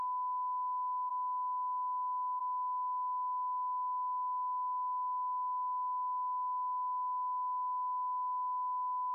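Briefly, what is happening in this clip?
A continuous 1 kHz sine test tone, one steady pitch held without a break. It is the reference line-up tone that accompanies a broadcast colour-bar test card for audio level alignment.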